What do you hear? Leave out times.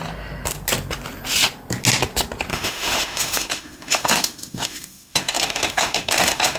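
Playing cards and small game pieces handled and slid into a plastic storage box: irregular rustling, scraping and light clicks.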